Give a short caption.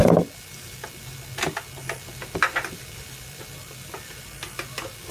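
A toy foam-dart blaster and darts being handled close to the microphone.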